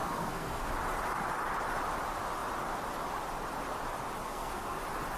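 Steady rushing noise with no distinct tones, swelling a little in the first couple of seconds and easing slightly toward the end.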